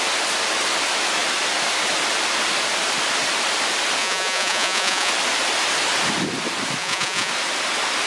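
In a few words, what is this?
rain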